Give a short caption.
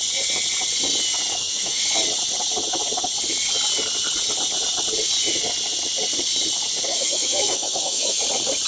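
Handheld electric angle grinder grinding a small stainless steel piece.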